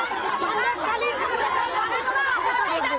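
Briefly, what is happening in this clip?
A crowd of women all talking and shouting at once in protest, their voices overlapping into a steady, loud din with no single voice standing out.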